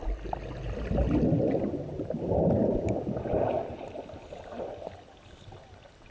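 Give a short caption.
A GoPro camera plunging into the sea and recording underwater.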